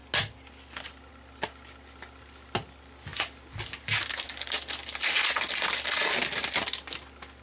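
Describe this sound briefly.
Foil trading-card pack wrappers crinkling and tearing in two long stretches, with scattered short clicks and taps of cards being handled in between.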